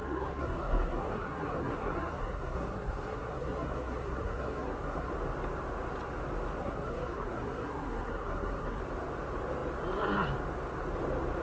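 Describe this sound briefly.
Car driving along village streets, heard from inside the car.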